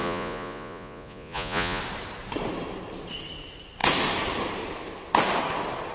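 Badminton rackets striking the shuttlecock in a doubles rally: six sharp hits at irregular intervals of about a second, each trailing off in a long echo from the hall. The two loudest hits come about three and a half and five seconds in.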